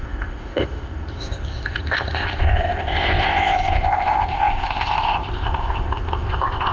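Liquid poured into a container for about five seconds, the pitch rising slowly as it fills. A sharp click comes just before the pour and another as it ends.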